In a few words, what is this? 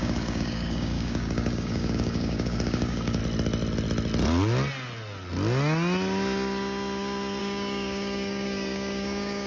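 brush cutter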